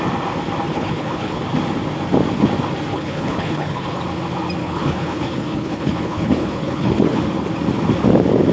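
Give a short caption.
Off-road vehicle's engine running at low speed on a rough trail.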